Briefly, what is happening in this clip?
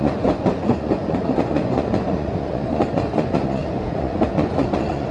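Kawasaki R160B subway train with Siemens propulsion passing close: wheels clatter over the rail joints in a quick steady beat, over a steady motor hum.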